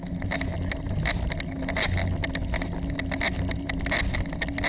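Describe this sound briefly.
Ride noise of a child bike trailer being towed along a street: a loud, steady rumble of wheels on the road, rattling from the trailer and camera mount, and wind on the microphone, with a steady hum underneath.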